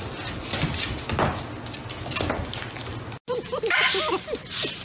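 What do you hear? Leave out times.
Husky puppies whimpering and yipping in short, high, wavering calls, with scuffling and small knocks as they play.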